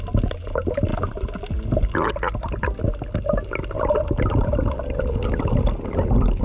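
Underwater sound picked up by a diver's action camera on a rocky reef: muffled water movement and a low rumble, with many small irregular clicks and crackles.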